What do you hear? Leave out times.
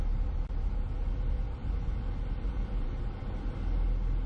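A car driving: a steady low rumble of engine and road noise.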